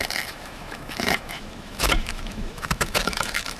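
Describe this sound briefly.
Chef's knife slicing through raw white cabbage on a wooden cutting board: crisp crunches as the blade cuts the leaves, each ending in a knock on the board.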